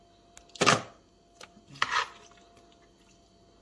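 Metal spoon scooping thick pakora batter in a steel pot: two short scraping sounds, the louder about a second in and a weaker one a second later, with a few small clicks.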